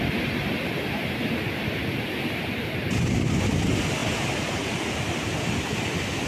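Wind buffeting the microphone over surf breaking against rocky cliffs, with a louder rumble of wind for about a second, two and a half to three and a half seconds in.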